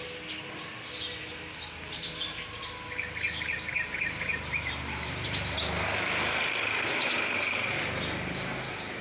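Birds chirping, with a quick run of about six chirps a little after three seconds in. A vehicle passes, its rumble and road noise rising to the loudest point around six to seven seconds in and then fading.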